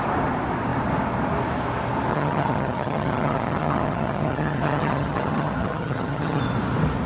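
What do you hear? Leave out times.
Steady running noise inside a Kawasaki Heavy Industries C151 metro car moving through an underground tunnel: a low hum over a continuous rumble.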